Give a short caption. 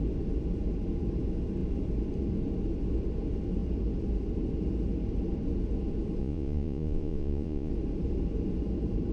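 Cabin noise inside a Boeing 737-800 taxiing with its CFM56-7B engines at low thrust: a steady low rumble with a faint steady whine above it.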